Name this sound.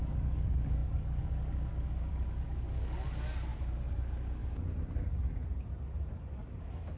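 car engine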